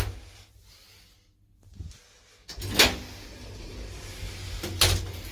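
Door and gate clunks of a 1960s Del Bo P.Stam traction elevator over a low mechanical rumble: a loud clunk right at the start, a small knock about one and a half seconds in, then two more loud clunks about two and a half and four and a half seconds in.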